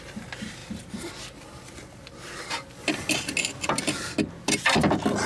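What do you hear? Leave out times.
Irregular metal knocks, clunks and scraping as a front suspension strut with its coil spring is worked up into the wheel arch under the upper control arm and fitted into place.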